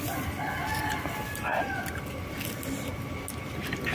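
A rooster crowing in the background: one drawn-out crow over the first two seconds, with a few light clicks and knocks.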